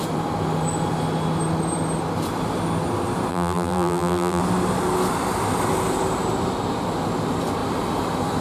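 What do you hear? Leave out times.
Boeing 767's twin jet engines at taxi idle: a steady hum with a faint high whine over the airfield's background noise.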